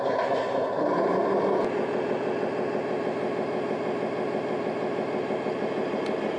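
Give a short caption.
Simulated diesel engine sound from the sound module of an RC Mercedes SK 2644 six-wheel tipper truck, running and revving as the truck drives through sand.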